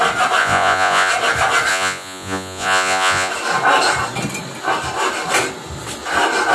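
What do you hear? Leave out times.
Steady hiss of a lit hand-held gas torch flame.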